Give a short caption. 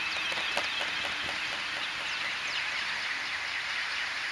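Outdoor ambience with many small birds chirping: quick, high, overlapping chirps over a low steady hiss, with scattered faint clicks.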